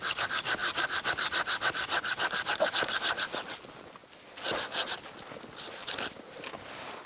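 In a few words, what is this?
hand saw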